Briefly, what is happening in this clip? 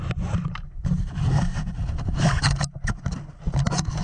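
Handling noise on the camera's microphone: irregular rubbing, scraping and knocking over a heavy low rumble as the camera is moved about.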